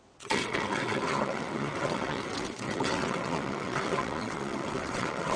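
Salvaged LectraSan macerator electric motor driving a Kasco de-icer propeller in a bucket of water: it starts suddenly about half a second in and runs steadily, the propeller churning and splashing the water loudly. It pulls hard, spinning fast.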